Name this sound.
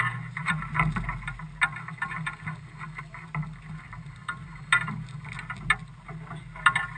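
air horn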